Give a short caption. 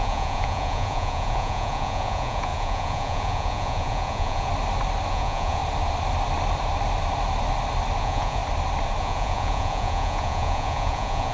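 Cessna 172SP's four-cylinder Lycoming engine and propeller running steadily, a loud even drone heard inside the cabin on final approach.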